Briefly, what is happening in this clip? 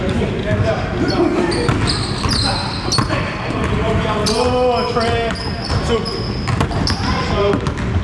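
A basketball dribbled on a hardwood gym floor, with many sharp bounces throughout, mixed with short high sneaker squeaks from players moving on the court.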